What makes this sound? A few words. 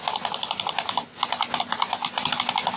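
computer clicking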